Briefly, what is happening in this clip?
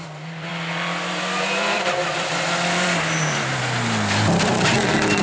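Subaru Impreza rally car's turbocharged flat-four engine driving hard past on a test stage, its revs climbing and dropping again and again through gear changes.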